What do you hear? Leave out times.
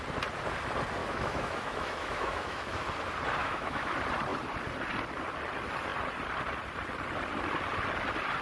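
Steady wind rushing over the microphone, an even noise with no clear engine note or voice.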